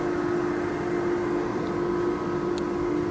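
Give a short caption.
Von Roll Mk III monorail train running, heard from inside the car: a steady electric whine over rumbling running noise.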